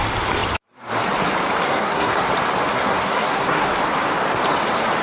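Steady rush of a flowing trout stream running through riffles, cutting out for a moment about half a second in.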